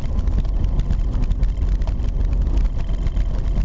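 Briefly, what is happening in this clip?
Car driving along a dirt road, heard from inside the cabin: a steady low rumble of engine and tyres.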